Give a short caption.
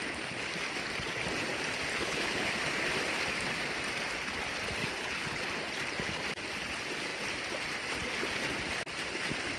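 River water flowing over stones: a steady, even rush of running water.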